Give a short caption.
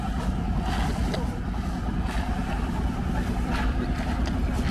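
A Mahakam river boat's engine running steadily with a deep, even rumble. A few short knocks and clatters come over it.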